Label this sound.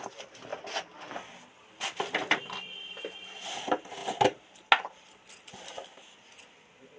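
kitchen handling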